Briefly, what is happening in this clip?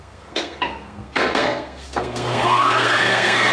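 Electric stand mixer with a wire whisk beating egg whites to stiff peaks: a few knocks.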